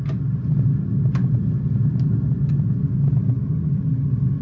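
Airbus A320 flight simulator's cockpit sound: a loud, steady low rumble of simulated engine and airflow noise. Four sharp clicks sound over it in the first three seconds.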